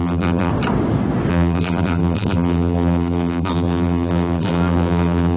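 Steel hand tools and fittings clinking as a socket wrench is handled at a filter canister: about eight short, sharp metallic clinks at irregular intervals, some briefly ringing, over a steady low background rumble.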